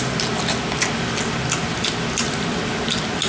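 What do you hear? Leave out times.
Close-miked eating sounds of grilled eel and black bean sauce noodles: many short wet mouth clicks and smacks from chewing.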